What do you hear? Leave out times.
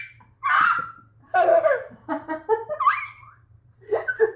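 Six-month-old baby laughing in a string of short bursts of giggles, some of them very high-pitched.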